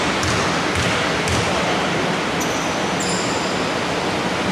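A basketball bounced a few times on a hardwood court in about the first second and a half, as a player dribbles at the free-throw line, over a steady hiss of hall noise. A couple of brief high squeaks come near the middle.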